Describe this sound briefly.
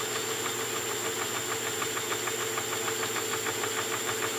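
Milling machine spindle running steadily, turning a 5/16-inch reamer as it cuts a hole through an aluminum part.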